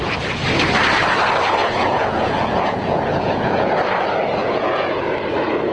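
Cessna A-37 Dragonfly's twin General Electric J85 turbojets in flight, a loud jet roar that swells about half a second in and then holds steady.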